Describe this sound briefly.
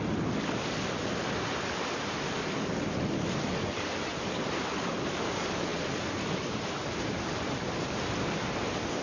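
Steady wind rush on the microphone over sea water washing, with the sportfishing boat's engine droning low beneath.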